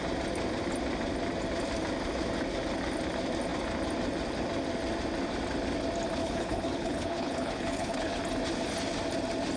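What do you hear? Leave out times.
A New Holland tractor's diesel engine running steadily at a construction site machine.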